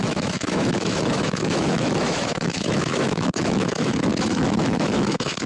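EF-3 tornado winds roaring over a doorbell camera's microphone: a loud, steady rush of wind noise with a few brief dips.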